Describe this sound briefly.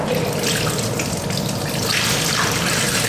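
Two quick clicks.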